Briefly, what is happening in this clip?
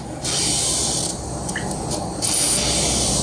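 Air leaking from a puncture in an inflated bicycle inner tube, fizzing and hissing faintly through the water spread over the hole, with a couple of brief louder rasps.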